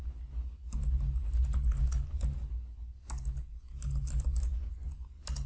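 Typing on a computer keyboard: irregular key clicks over a low steady hum.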